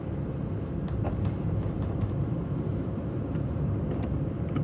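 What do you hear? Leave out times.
Car driving on a wet road in rain, heard from inside the cabin: a steady low rumble of engine and tyres.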